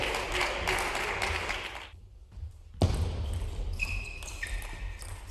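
Table tennis ball clicking off bats and table during play, with two short high squeaks about four seconds in. The sound drops out for about a second near the middle and comes back suddenly.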